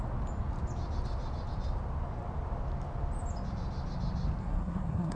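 A small songbird sings twice, each phrase a high note that slides down into a fast trill lasting about a second, over a steady low background rumble.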